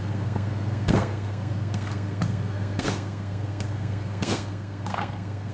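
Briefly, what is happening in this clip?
Garlic cloves being crushed under the flat of a chef's knife on a plastic cutting board.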